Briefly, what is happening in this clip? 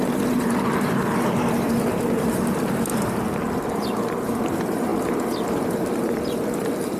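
Bicycle riding along a paved path: steady tyre and wind noise.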